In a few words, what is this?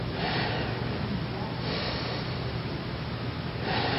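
breathing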